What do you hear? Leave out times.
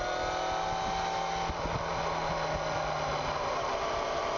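Motorcycle engine and exhaust running under way, heard close to the rear wheel and muffler, its pitch rising and falling several times as the bike speeds up and slows. Underneath runs a steady rush of tyre and wind noise.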